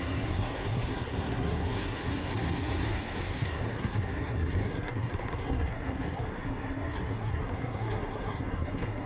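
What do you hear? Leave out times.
Ride-on miniature railway train running along the track, heard from on board: a steady rumble of wheels on rails with scattered clicks.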